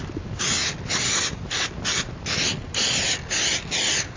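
Aerosol can of Pam cooking spray hissing in a quick series of short spurts, about two a second, as it coats a raw steak.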